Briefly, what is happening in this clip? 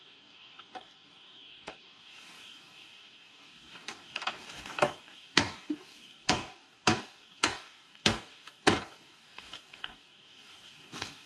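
Machete chopping bamboo.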